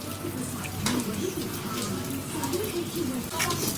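Voices of other people talking in a busy open-air eatery, over a steady high hiss of background noise, with a couple of light clinks, one about a second in and one near the end.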